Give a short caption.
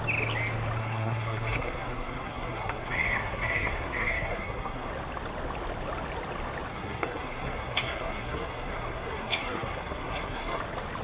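Steady rushing of running water.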